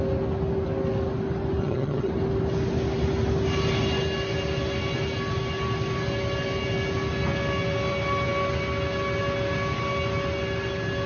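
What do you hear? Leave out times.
Circular sawmill running: a steady machine drone with a constant hum.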